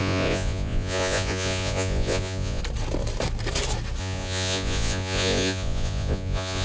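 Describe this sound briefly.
Cardboard pizza box being handled and opened: crinkling and rustling of cardboard and paper with scattered clicks.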